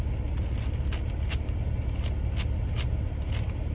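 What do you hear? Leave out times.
Steady low rumble, with the plastic clicks and clacks of a 5x5 speed cube's layers being turned while it is scrambled.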